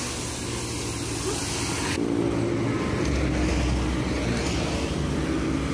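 Road traffic passing close by, motorcycles among it, over a steady engine hum. A deeper engine rumble comes in about three seconds in.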